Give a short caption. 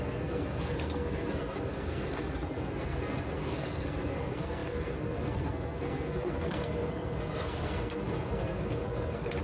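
Water at a rolling boil in a wide pan on a gas stove, a steady bubbling rumble, with small splashes and clinks as dumplings are dropped in and stirred with a spatula.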